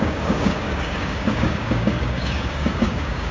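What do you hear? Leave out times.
Sydney electric double-deck trains, one a Waratah, running over the junction's points and rail joints.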